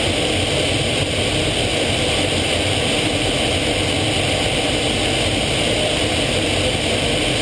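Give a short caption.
Steady engine and air noise of a jet trainer in flight, heard from inside the closed cockpit, holding level without change.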